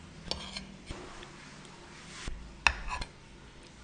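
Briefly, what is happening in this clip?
A metal spoon and fork scraping and clinking against a plate while someone eats, with short clinks at irregular intervals.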